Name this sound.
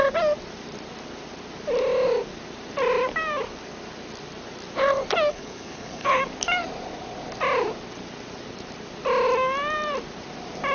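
cat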